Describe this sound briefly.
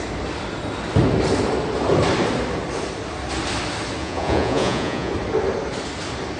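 Bowling alley din: the steady rumble of bowling balls rolling down the lanes, broken by sudden knocks and crashes.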